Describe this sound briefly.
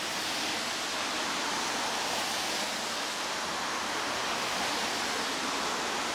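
JR 485-series electric train passing close, its wheels clacking over rail joints in a steady rhythm, under a constant hiss of wind and rain.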